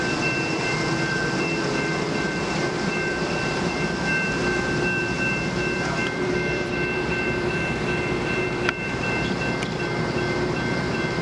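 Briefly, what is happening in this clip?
Freight train noise.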